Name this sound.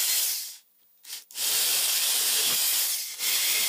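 drill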